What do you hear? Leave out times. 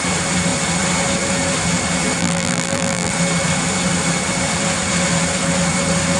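Airbus A400M's TP400-D6 turboprop engines running on the ground with their eight-bladed propellers turning: a loud, steady rushing drone with a high turbine whine held at one pitch.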